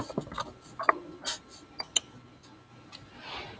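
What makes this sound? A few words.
clicks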